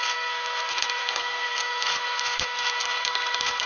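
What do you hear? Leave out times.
Large kitchen knife slicing raw beef into thin strips on a cutting board: quiet cutting with irregular sharp taps as the blade meets the board.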